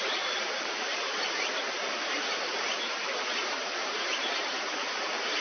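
Steady rush of river water, with a faint high rising chirp repeating every second or so.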